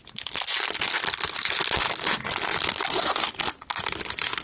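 Foil wrapper of a hockey card pack being torn open and crinkled in the hands: a dense, fairly loud crackle of many sharp clicks that fades out near the end.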